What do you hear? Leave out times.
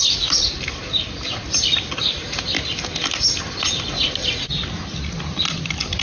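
A husky chewing and crunching a dried beef chew strip, with irregular sharp cracks as she bites through it.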